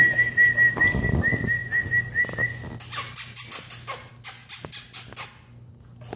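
A person whistling one fluttering note at a steady pitch, about three or four flutters a second, for roughly three seconds. A couple of seconds of hissing noise with a few light clicks follow.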